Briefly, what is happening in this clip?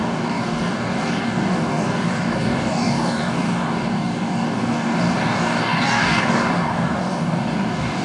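Case IH 8120 Axial-Flow combine working a wheat field close by: a loud, steady machine drone with a high whine.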